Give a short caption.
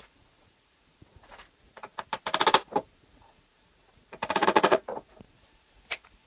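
Clatter and clicks of hand tools and small wooden parts being handled on a wooden workbench.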